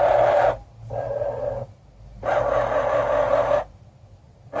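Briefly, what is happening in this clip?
Excalibur Phantom Force robotic chess board's motorised under-board carriage whirring as it moves pieces by itself.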